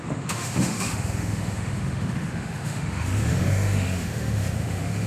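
Engine of a small box-body van running as it pulls away down the road, its hum swelling louder about midway and then easing.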